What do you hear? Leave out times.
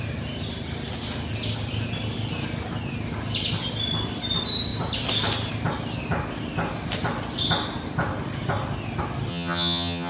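Forest ambience: a steady high-pitched insect drone under repeated clusters of short, falling bird chirps. Light rustling and crackling in the leaf litter and twigs as the snare is worked by hand.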